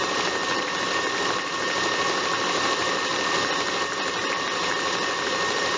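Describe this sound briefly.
Electric stand mixer running steadily, its motor whining as the wire whisk beats thin cake batter in the bowl.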